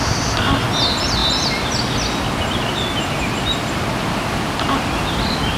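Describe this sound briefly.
Small birds chirping and calling in short high notes that rise and fall, over a steady outdoor background.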